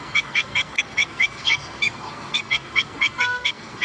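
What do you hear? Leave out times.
Black-winged stilt calling.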